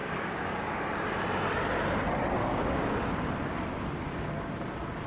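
Rushing vehicle noise that swells to a peak a couple of seconds in and then slowly eases.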